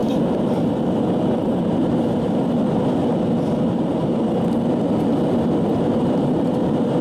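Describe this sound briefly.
Steady jet engine and airflow roar inside the cabin of an Airbus A321 in flight, with a low steady hum under it.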